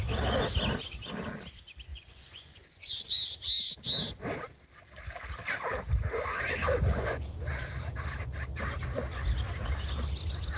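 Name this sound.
bird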